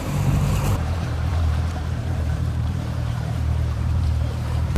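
Motorboat under way: a steady low outboard engine drone under wind and water noise. The engine note changes abruptly about a second in and again near the end.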